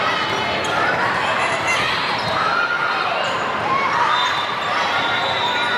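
Volleyball rally in a large gym: the ball being struck with sharp knocks a few times, amid players' shouted calls and a constant hubbub of voices.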